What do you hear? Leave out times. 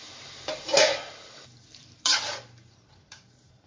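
Metal spoon stirring Maggi noodles in a metal kadai.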